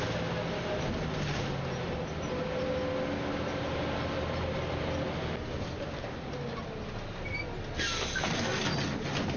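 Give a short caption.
City bus diesel engine heard from inside the bus, its pitch rising and falling repeatedly as it pulls away and changes gear in traffic.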